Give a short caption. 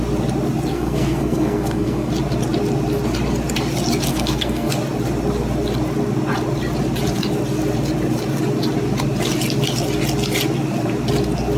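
Gloved hands rolling soft bread dough into balls on a paper-lined counter: faint squishing and paper rustling with scattered light ticks, over a steady low hum.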